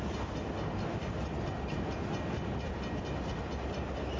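CN freight train's autorack cars rolling past close by: a steady rumble of steel wheels on rail, with faint repeated clicks of wheels over the track.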